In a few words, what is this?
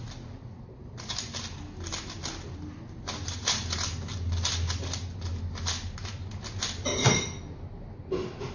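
Rubik's cube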